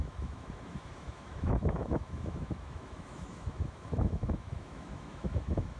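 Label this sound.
wind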